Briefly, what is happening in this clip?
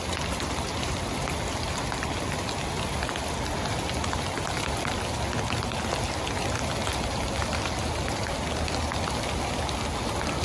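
Small hail falling with rain: a steady hiss broken by many irregular sharp ticks of hailstones striking hard surfaces.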